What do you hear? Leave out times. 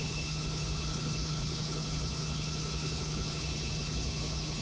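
Bell 47 helicopter's piston engine and rotor running steadily in cruise flight, heard from inside the bubble cockpit: a loud, even low drone with a thin high whine over it.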